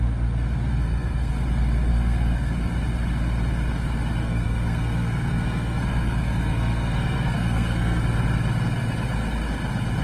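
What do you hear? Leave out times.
East Midlands Railway Class 222 Meridian diesel multiple unit running into the platform, its underfloor diesel engines humming steadily as it approaches.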